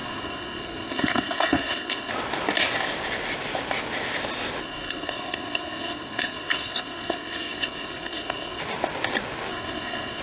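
Small pieces of acrylic-painted card being handled, flexed and set down on a desk, giving scattered light taps and paper rustles; the sharpest tap comes about two and a half seconds in.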